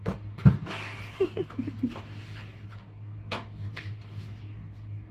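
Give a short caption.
An aquarium heater's cardboard box and packaging being handled as the heater is unpacked: rustling and scraping with a few sharp taps.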